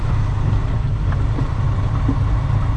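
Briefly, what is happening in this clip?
Semi-truck's diesel engine running at low speed, heard from inside the cab as a steady low drone, with a few light knocks as the truck rolls over a rutted mud road.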